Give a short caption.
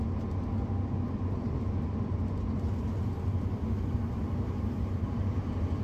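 Intercity bus at highway speed heard from inside the driver's cab: a steady low rumble of engine and road noise.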